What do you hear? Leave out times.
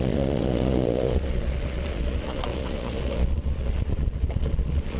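Longboard wheels rolling over asphalt with wind buffeting the camera microphone.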